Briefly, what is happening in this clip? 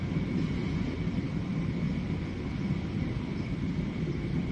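Steady engine and airflow noise inside a jet airliner's cabin during the climb after take-off: a low rumble with faint steady whines above it.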